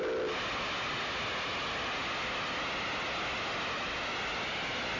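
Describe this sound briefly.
Pere Marquette 1225's steam whistle sounding four separate blasts of a steady chord.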